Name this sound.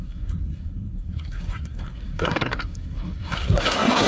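boat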